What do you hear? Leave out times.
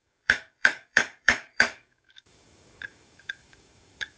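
Hammer tapping the pinion bearing assembly deeper into an aluminium Porsche 911 steering rack housing, so its rubber O-ring seats and seals without dragging on the pinion.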